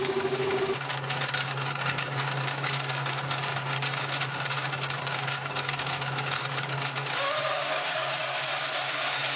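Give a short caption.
A few clicks and knocks as a steel blank is tightened in a three-jaw lathe chuck.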